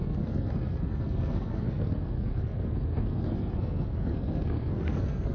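Wind rushing over and buffeting the microphone of a camera mounted on a tandem hang glider as it runs off the slope and becomes airborne, a steady, loud, low rush.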